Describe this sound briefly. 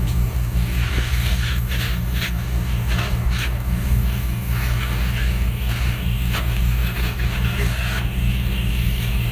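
Wooden pizza peel scraping and rasping across the oven's stone floor with scattered clicks as bagels are slid off.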